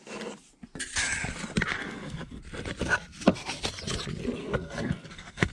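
Irregular scraping and rustling with small knocks: handling noise from a hand and the camera brushing against wiring under the hood.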